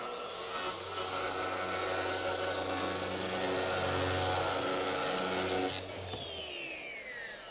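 Makita SP6000 corded track saw with a Hardie fiber-cement blade starting up and cutting steadily through fiber-cement Hardie panel, its Festool CT 26 E HEPA dust extractor running on the hose. About five and a half seconds in, the trigger is released and the motor winds down in a falling whine.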